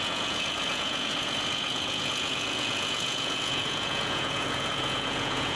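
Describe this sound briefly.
John Deere 9400T track tractor's diesel engine idling steadily.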